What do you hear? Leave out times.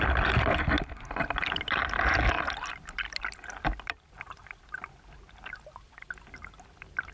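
Water sloshing and gurgling in irregular surges, heard through a microphone just under the surface of shallow water, with crackles and knocks from the moving water.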